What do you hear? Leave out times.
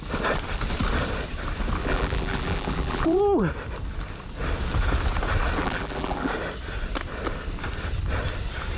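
Mountain bike descending rough dirt singletrack: tyres on loose soil, the bike rattling over bumps and wind on the microphone, with the rider breathing hard.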